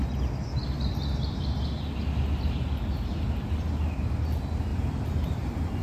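A small songbird sings one trill of quick notes that falls steadily in pitch over about three seconds, over a steady low rumble of background noise.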